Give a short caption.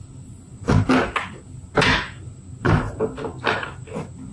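A tarot deck being shuffled by hand: after a quiet start, about a dozen short, irregular papery slaps and swishes of the cards.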